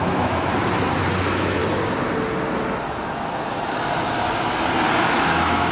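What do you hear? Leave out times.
Classic cars driving past one after another on a cobbled street, with engine and tyre noise.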